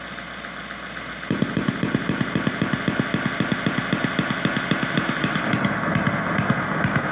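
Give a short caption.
Free-improvised guitar and drums.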